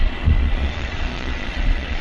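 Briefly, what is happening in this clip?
Wind buffeting the microphone: an uneven low rumble that swells in gusts, with a steady hiss above it.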